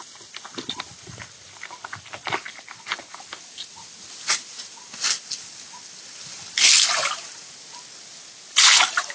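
Light clicks and scrapes of a stick working in a jar of lime powder, then two short splashes about two seconds apart as the powder is flung into a shallow stream.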